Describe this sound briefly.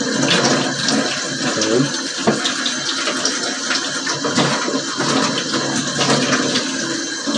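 Kitchen tap running into a stainless steel sink, the stream splashing over hands that are peeling the charred skin off a grilled eggplant.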